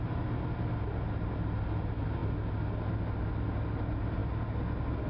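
Pickup truck driving at road speed, heard from inside the cab: steady engine and tyre noise with a low, even drone.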